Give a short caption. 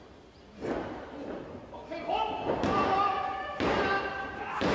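Thuds on a wrestling ring's canvas: four impacts.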